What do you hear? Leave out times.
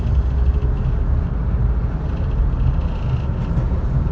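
Class 121 diesel railcar running along the line, heard from inside its driving cab: a steady low rumble of the underfloor engine and the wheels on the rails.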